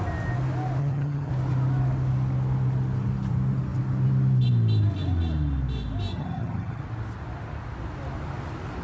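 A vehicle driving past on the street: a steady engine hum that drops in pitch about five seconds in as it goes by, over constant traffic noise.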